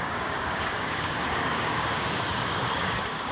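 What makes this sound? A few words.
road traffic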